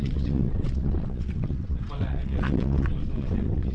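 Wind buffeting the microphone in a continuous low rumble, with brief indistinct voices.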